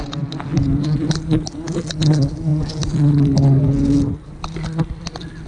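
Swarm of wild honeybees buzzing close by in a steady loud hum that fades about three and a half seconds in, over scattered sharp snaps and crackles of handling in the brush.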